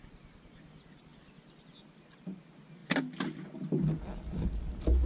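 Two sharp clicks on the boat about three seconds in, followed by a few low knocks and a thump, with low rumble on the microphone.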